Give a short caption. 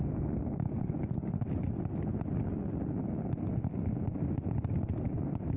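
A fireworks display: a continuous run of bangs and crackling pops over a steady rumble.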